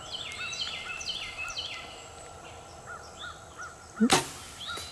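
Birds calling: a quick run of high, downslurred calls in the first two seconds, over a steady string of softer chirps. About four seconds in comes a single sharp, loud crack.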